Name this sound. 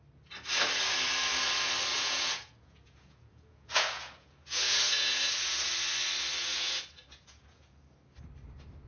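power tool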